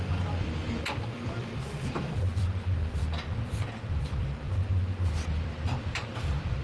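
Seated leg curl machine in use during a set: a few sharp metallic clicks from the machine, two louder ones about five seconds apart, over a steady low hum.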